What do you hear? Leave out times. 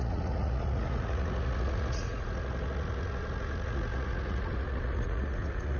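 Komatsu D31P crawler bulldozer's diesel engine running steadily, a low even drone.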